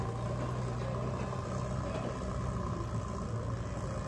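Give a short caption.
Diesel engine of a Powertrac Euro tractor running steadily, with a JCB backhoe loader's engine running alongside it.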